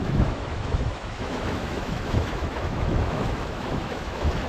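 Strong wind buffeting the microphone over sea waves washing and breaking against rocks, in irregular low gusts.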